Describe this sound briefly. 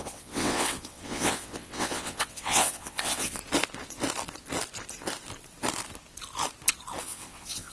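Close-miked chewing of crunchy Honey Bunches of Oats cereal in milk: a dense, irregular run of crisp crunches.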